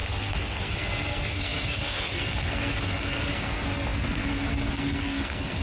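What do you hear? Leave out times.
Rainstorm: a dense, steady hiss of rain with a deep low rumble underneath.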